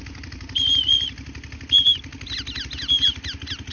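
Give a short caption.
An engine runs steadily with a low hum. Over it come shrill bird calls: short bursts of rapid chattering.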